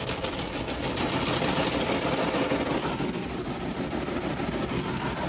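Automatic car wash brushes spinning and slapping against the car, heard from inside the cabin: a loud, steady rush made of many rapid hits.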